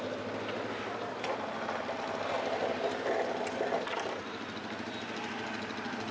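City street traffic noise: passing cars and engines with a steady low hum, swelling a little in the middle.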